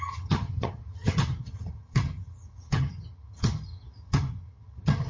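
A basketball being bounced (dribbled) steadily: eight bounces, a little under a second apart.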